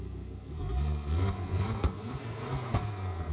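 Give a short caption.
Ford Focus ST's turbocharged five-cylinder engine revved through an aftermarket cat-back exhaust with a vacuum-operated valve.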